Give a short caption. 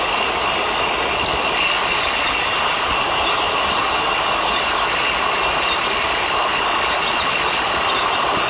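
Welcome swallow singing.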